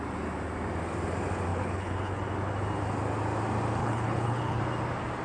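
A motor vehicle's engine hum rising as it draws near and easing off near the end, over a steady wash of outdoor traffic noise.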